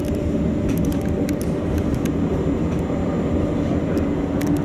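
Catenary-free light rail tram running steadily, heard from inside the driver's cab: a constant low rumble of wheels on rail, with a steady motor whine that fades soon after the start and comes back near the end, and scattered faint clicks.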